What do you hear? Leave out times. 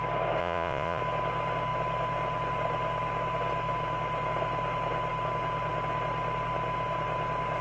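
A steady 1 kHz test tone coming through an FM CB receiver, heard over constant hiss and a low hum. This is the signal generator's tone-modulated test signal demodulated by the Skiptech TI4000FM's receiver while its front end is aligned for SINAD sensitivity.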